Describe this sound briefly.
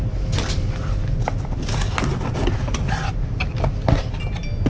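Cardboard packaging being handled: a paper sleeve slid off a white cardboard box and its lid opened.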